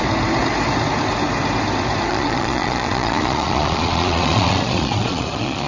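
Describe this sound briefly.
Mercedes-Benz Axor 3236 concrete mixer truck's diesel engine idling, a dense rumble whose level rises and falls gently.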